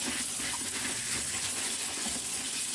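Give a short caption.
Tap water running onto brown rice in a bamboo basket in a steel sink while a hand stirs and rubs the grains: rice being washed before cooking.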